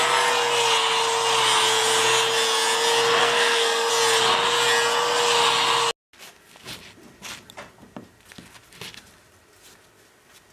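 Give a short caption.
Angle grinder fitted with a sanding disc, run against a pine board to roughly sand it so it looks like an old beam: a steady motor whine over a loud abrasive grinding, the pitch sagging and recovering slightly as the disc is pressed into the wood.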